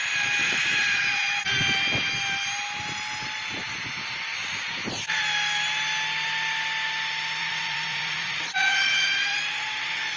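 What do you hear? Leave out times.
Compact router running at high speed and cutting flutes into MDF board: a loud, steady high-pitched whine that dips slightly in pitch under load.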